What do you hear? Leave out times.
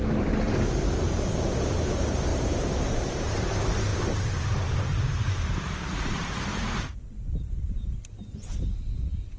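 Bass boat's outboard motor running the boat across open water, its low pitch rising slowly as it gathers speed, under heavy wind noise on the microphone and water rushing past the hull.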